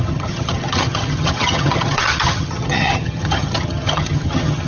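Carded Hot Wheels cars in plastic blister packs clicking and clattering against each other and the store peg hooks as a hand flips through them, the loudest clatter about two seconds in. A steady low hum runs underneath.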